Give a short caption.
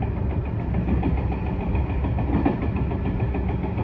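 Diesel railcar's engine running steadily, with train running noise and a few light clicks, heard from inside the rear of the car.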